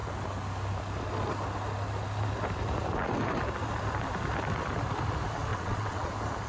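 Vehicle driving on a road: a steady low engine hum under road noise. There is a brief louder burst of noise about two and a half seconds in.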